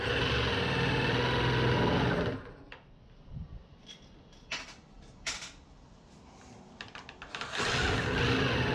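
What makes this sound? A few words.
reciprocating saw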